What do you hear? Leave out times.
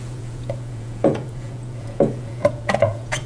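Vinyl record being handled on a console stereo's turntable: a string of short knocks and clicks as the LP is set down on the platter and the tonearm is moved over it, over a steady low hum from the console.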